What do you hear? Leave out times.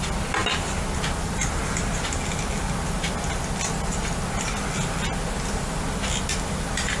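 A few short plastic clicks and taps from SD Gundam model-kit parts being handled and fitted.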